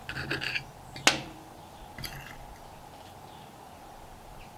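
Metal cutlery working on a plate of burrito: a few short scrapes, then a single sharp clink about a second in, over faint steady background noise.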